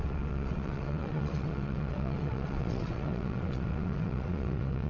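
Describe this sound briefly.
City bus riding along, heard from inside the cabin: steady engine rumble and road noise.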